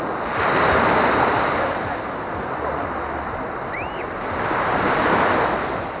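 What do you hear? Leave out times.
Small Baltic Sea waves breaking and washing up the sand at the water's edge.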